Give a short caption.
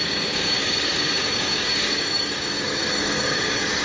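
Avro RJ100 Honeywell LF507 turbofan spooling up during engine start: a steady high-pitched jet whine and rush.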